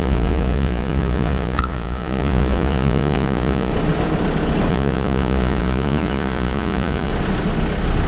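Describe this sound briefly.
A vehicle's engine running with tyre and road noise as it drives along a farm track, a few light knocks along the way.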